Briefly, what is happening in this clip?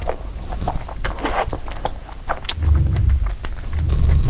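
Close-miked eating by hand: wet chewing and lip smacking of rice and palak paneer.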